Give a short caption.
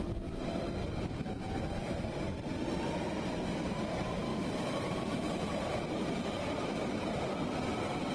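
London Underground Central line 1992 Stock train accelerating away, its traction motors giving a rising whine over the rumble of wheels on rail.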